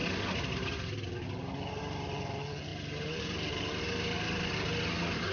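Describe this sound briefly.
Jet ski engine running steadily at speed, with a constant rush of water spray and wind over the hull.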